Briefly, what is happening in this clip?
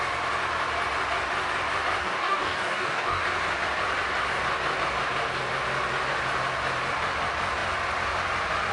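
A few clicks.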